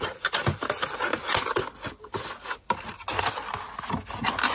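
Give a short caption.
Small brown cardboard packaging box being folded and put together by hand: scattered creasing clicks, rustles and scrapes of card.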